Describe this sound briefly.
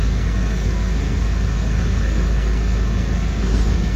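Isuzu diesel box truck's engine revving up and down in five or six surges.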